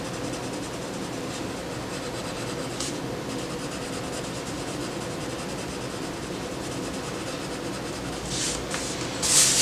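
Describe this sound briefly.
Prismacolor coloured pencil rubbing faintly on colouring-book paper in steady shading strokes.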